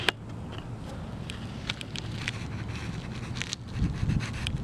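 Pencil scratching on paper in short, quick strokes, over a steady low rumble.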